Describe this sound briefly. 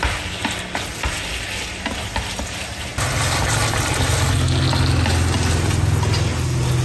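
Egg noodles stir-frying in a nonstick frying pan: a steady sizzle with frequent light taps and scrapes of wooden chopsticks against the pan.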